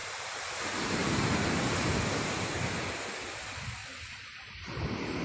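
Ocean surf washing onto a sandy beach: a steady rush of breaking-wave noise that swells for about two seconds and then eases.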